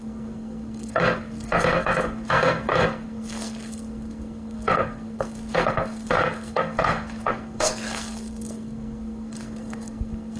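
A metal spoon scraping and clinking against a stainless steel bowl and a glass baking dish as lentil filling is scooped out and spread. The clinks and scrapes come in two quick runs, with softer swishes between them.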